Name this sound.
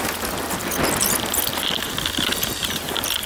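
footsteps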